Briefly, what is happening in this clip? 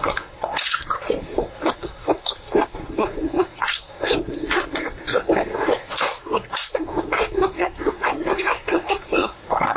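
Close-miked eating: a fast, dense run of crisp crunches and chewing as broccoli florets and a soft bun are bitten and chewed.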